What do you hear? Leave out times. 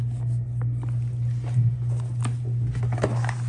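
Handling sounds of a leather-bound Bible being laid back into its rigid cardboard presentation box.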